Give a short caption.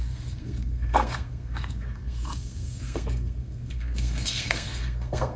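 Pages of a large, heavy-paper LP booklet being turned by hand: soft swishes and rustles of paper sliding and flipping.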